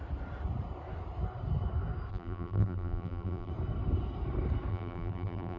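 Amtrak Cascades passenger train passing close by at speed: a steady low rumble of wheels on rail with faint steady tones above it, growing louder over the first couple of seconds and then holding.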